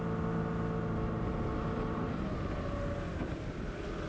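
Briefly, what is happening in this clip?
A freshly serviced 15 hp outboard motor running smoothly.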